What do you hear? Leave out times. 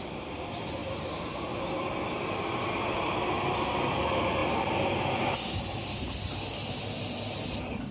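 Automated tissue-paper packaging machinery running steadily.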